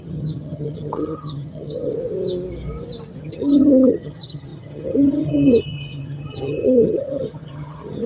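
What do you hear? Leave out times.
Caged domestic pigeons cooing.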